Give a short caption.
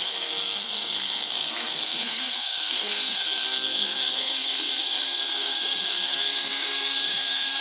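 Jeweller's pendant motor spinning a fine abrasive paper disc against 18ct red gold ring claws.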